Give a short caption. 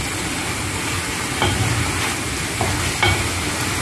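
Chicken breast pieces and onion sizzling steadily in oil in a nonstick frying pan while being stirred with a wooden spatula, which knocks sharply against the pan a few times.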